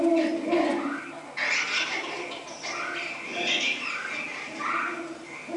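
Soundtrack of a TV clip playing through a room's speakers: a busy jumble of sound with a few held low tones early on, then short rising-and-falling cries about once a second.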